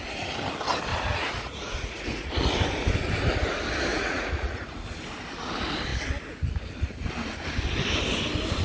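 Skis scraping and sliding over packed snow during a run, the hiss rising and falling twice as the skier turns. Wind buffets the microphone throughout with a low rumble.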